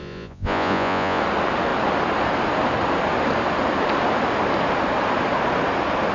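Mississippi River floodwater rushing through a fresh cut in a levee, a steady, loud rush of water heard on a camcorder microphone, starting abruptly a little over half a second in.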